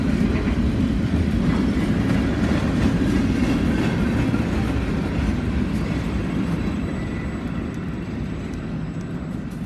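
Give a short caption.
Freight train's covered hopper cars rolling past close by: a steady rumble of steel wheels on rail.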